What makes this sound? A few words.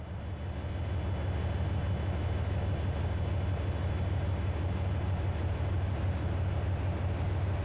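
diesel train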